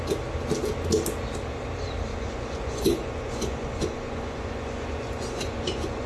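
Knife cutting into a raw whole chicken being deboned: faint scattered clicks, with two sharper ticks about a second in and about three seconds in.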